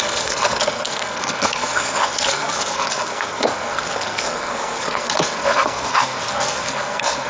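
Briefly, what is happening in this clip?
A bulldog-type dog jumping and landing again and again while it snaps at a toy hung from a branch: irregular sharp clicks and knocks from its paws on leaf litter and from the shaken branches.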